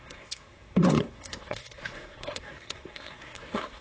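Small clicks, creaks and knocks of hands pulling a plastic engine intake duct and its rubber hose connections loose, with one louder bump about half a second in.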